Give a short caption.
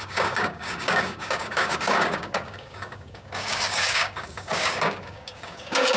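Hand work at the metal roof's edge trim of a barn: irregular scraping and rubbing strokes with a few sharp knocks.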